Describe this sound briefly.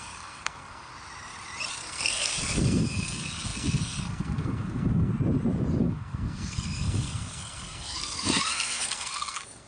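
Brushless electric 1:10 RC buggy driving hard: the motor's high whine rises and falls in bursts with the throttle, over tyre noise.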